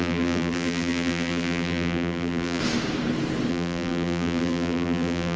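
Kirloskar engine lathe running, a steady mechanical hum with a gear whine. Two brief hissing surges come through, about a second and about two and a half seconds in.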